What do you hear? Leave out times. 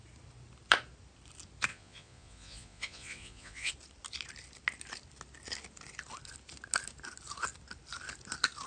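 Soft, sticky slime being scooped and stretched out of small plastic jars by hand, giving a scattered run of small wet clicks, crackles and pops.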